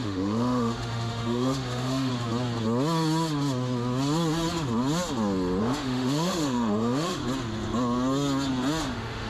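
Dirt bike engine being ridden hard, revving up and down over and over, its pitch rising and falling about once a second with a few quicker swings midway.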